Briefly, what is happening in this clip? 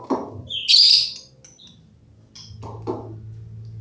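White-rumped shama (murai batu) giving a few separate sharp calls.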